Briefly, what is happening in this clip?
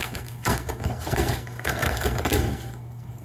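Packing tape on a large cardboard box being slit open with a thin pointed tool: an irregular run of scratching, scraping and tapping on the cardboard, with short squeaky tears of the tape.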